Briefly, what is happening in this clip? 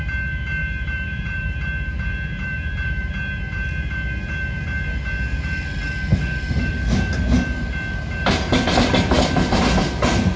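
Level crossing bells ringing steadily with the boom gates down.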